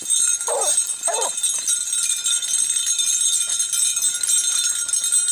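Beagles working a rabbit scent: two short yips about a second in. After that comes only a steady hiss and light ticking as they push through dry grass.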